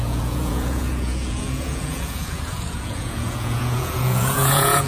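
Car engines passing at low speed: a lowered Volkswagen Jetta goes by with a steady low drone, then a Honda Civic sedan follows. Near the end an engine revs up, rising in pitch, and this is the loudest part.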